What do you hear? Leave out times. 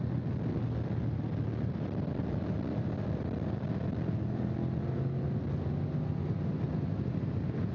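Honda VFR750's V4 engine running at a steady cruise, its pitch drifting gently up and down, under heavy wind rush on the microphone.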